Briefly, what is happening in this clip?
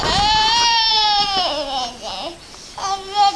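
A baby babbling: a few short sounds and knocks.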